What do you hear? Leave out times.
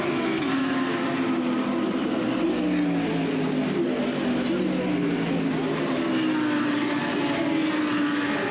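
Race car engines running loud and continuous on the track, several engines overlapping with their pitch drifting up and down as the cars rev and pass.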